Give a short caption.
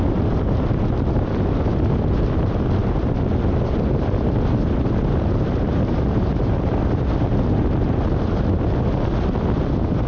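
Steady wind noise rumbling on the microphone over the road noise of a vehicle on the move.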